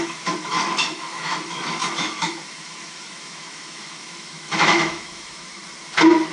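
Dishes and utensils clattering in a stainless steel sink during washing up, over a steady hiss of running tap water. A short rush about four and a half seconds in, then one sharp metallic clank near the end, the loudest sound.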